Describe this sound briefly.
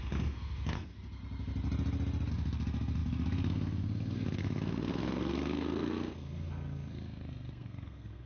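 Honda X-ADV's 745 cc parallel-twin engine through a Termignoni full exhaust.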